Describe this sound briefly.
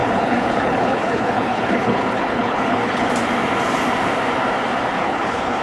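Tsukuba Express electric commuter train running at speed, heard from inside its rear cab. A steady rumble of wheels rolling on the rails, with a few faint clicks, easing slightly in loudness over the stretch.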